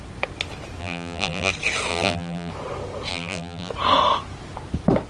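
Cardboard iPhone 14 Pro Max box being opened by hand: quiet rustling and scraping of the paper seal and lid as it slides off, with small clicks and taps. A short breathy gasp comes about four seconds in.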